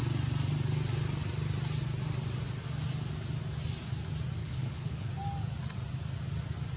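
A motor running steadily with a low hum, easing off slightly about two and a half seconds in. There are a few faint rustles and one short high squeak a little past the middle.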